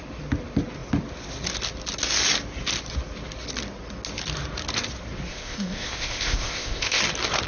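Scraper dragged through cold wax and oil paint on the painting surface: a few light knocks at first, then scratchy scraping strokes, the longest about one and a half seconds in and another near the end.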